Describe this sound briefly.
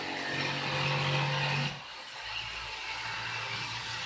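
Corded electric jigsaw cutting a long strip from a sheet of marine plywood, its motor running steadily under load.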